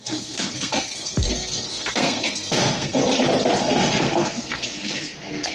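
Metal spoon stirring, scraping and clinking against a ceramic bowl of oatmeal, many short clicks, busiest in the middle, over a steady hiss.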